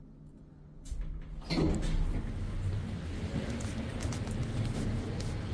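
Elevator doors sliding open with a click about a second in, letting in the steady low rumble and hum of the station hall, which stays loud to the end, with footsteps as someone walks out of the car.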